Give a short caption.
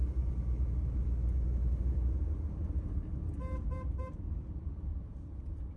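Road traffic with a steady engine and tyre rumble, and short car horn toots.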